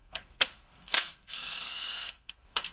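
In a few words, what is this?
impact wrench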